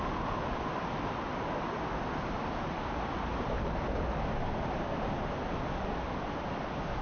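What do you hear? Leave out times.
Fast-flowing river in spate, a steady full rushing of water.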